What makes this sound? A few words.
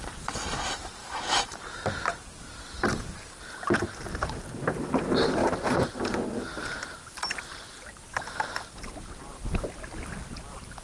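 goose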